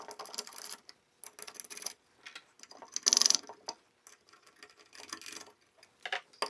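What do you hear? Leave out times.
Small metal washers and nuts clicking and rattling as they are placed on the ultracapacitor terminal posts and threaded down, in many uneven small ticks.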